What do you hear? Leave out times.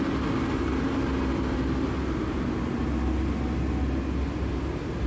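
KMB double-decker bus (fleet E6M71) pulling away from a stand and accelerating, its diesel engine working under load.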